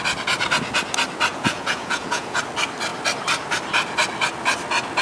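Pit bull–type dog panting rapidly with its mouth open and tongue out, an even rhythm of about six breaths a second.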